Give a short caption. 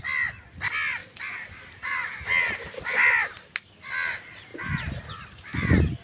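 A flock of house crows cawing over food.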